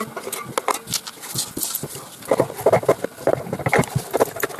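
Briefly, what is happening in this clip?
A screwdriver taking the screws out of the back of a plastic portable DAB radio, with irregular clicks, taps and scrapes of the plastic casing being handled.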